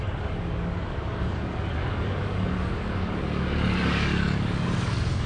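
Street traffic: a steady low engine drone, swelling with tyre and engine noise as a motorcycle passes close about four seconds in.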